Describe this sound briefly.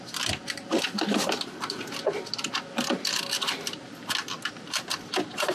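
Light plastic clicks and rattles as the climate control panel of a 2nd-gen Toyota Tacoma is handled and its wiring connectors are worked loose.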